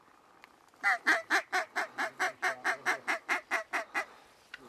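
Mallard quacks in a rapid run of about fifteen, roughly five a second, loudest at first and getting softer toward the end: the descending pattern of a mallard greeting call.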